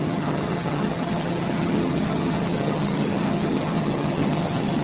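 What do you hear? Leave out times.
A steady engine drone with a low hum and several held tones over it.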